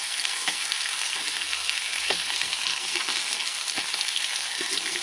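Pieces of burbot frying in oil in a thick-walled frying pan: a steady sizzle with many small crackles and pops. The heavy pan has built up a lot of heat and keeps the fish sizzling.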